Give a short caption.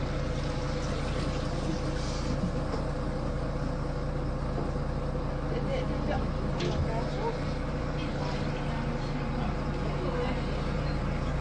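Inside a moving city bus: the engine and cabin give a steady low drone, with passengers' voices and floodwater sloshing in the aisle.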